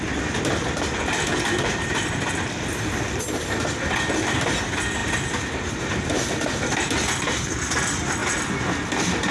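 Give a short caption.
Goods train of covered box wagons rolling past close by.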